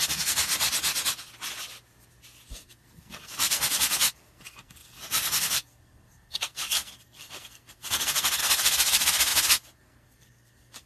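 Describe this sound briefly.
A carved wooden bait blank rubbed by hand on a sheet of coarse sandpaper.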